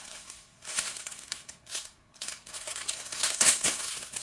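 Small plastic bags of diamond painting drills crinkling and rustling as they are picked up and handled, in irregular bursts with a short lull about one and a half seconds in and the loudest crinkle a little under three and a half seconds in.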